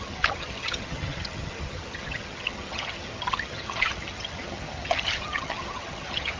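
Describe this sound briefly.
Pond water sloshing against the edge.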